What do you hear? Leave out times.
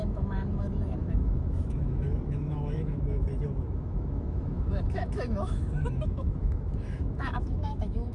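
Car driving along a road, a steady low engine and road rumble, with people's voices talking over it on and off.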